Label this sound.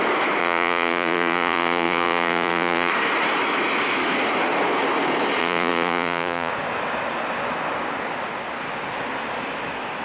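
jet engine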